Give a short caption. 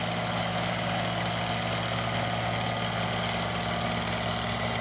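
Oliver 88 tractor's six-cylinder engine running hard under heavy load as it drags a weight-transfer pulling sled, a loud steady engine note throughout.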